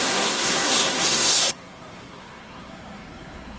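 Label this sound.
freight train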